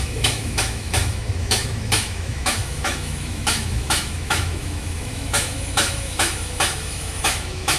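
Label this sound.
machine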